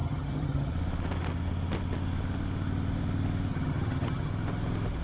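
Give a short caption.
Harley-Davidson V-twin motorcycle engine running steadily under way, heard from the rider's seat.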